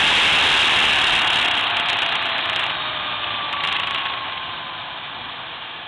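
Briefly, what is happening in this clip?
Jet engine on a thrust test stand being throttled down, its roar fading and its whine falling in pitch.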